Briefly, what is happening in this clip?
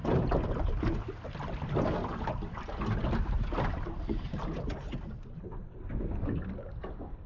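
Wind buffeting the microphone over choppy water, with irregular slaps and splashes of water against the small boat.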